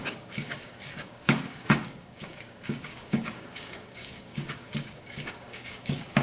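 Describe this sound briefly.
Plastic spatula chopping and scraping raw ground turkey in a nonstick frying pan.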